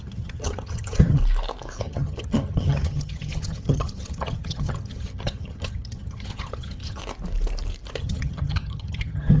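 Close-miked chewing and biting of mutton and biryani rice eaten by hand, with many short clicks and smacks throughout. Two low thumps stand out, about a second in and near the end.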